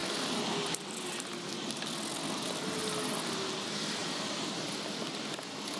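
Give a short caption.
Sandpaper rubbed by hand back and forth over a grey-coated pressed-steel toy truck part, a steady scratchy rasp.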